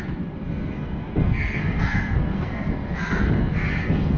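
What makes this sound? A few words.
crow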